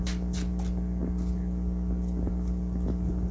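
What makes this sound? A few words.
electrical hum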